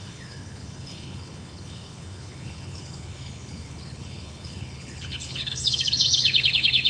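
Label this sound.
bird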